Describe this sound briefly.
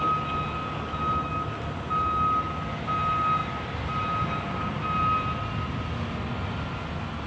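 Reversing alarm on a heavy construction machine.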